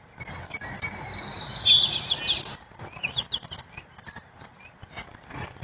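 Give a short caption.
Small songbirds chirping and calling in repeated high-pitched chattering bursts, with scattered sharp clicks between them.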